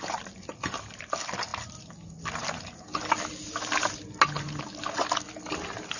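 A hand squishing and kneading raw chicken pieces in a thick yoghurt and gram-flour (besan) marinade in a steel bowl, making irregular wet squelches and small clicks.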